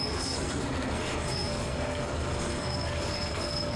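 Detroit Diesel Series 50 engine of a NovaBus RTS-06 transit bus running, heard from inside the passenger cabin as a loud steady low drone, with short high-pitched squeaks now and then.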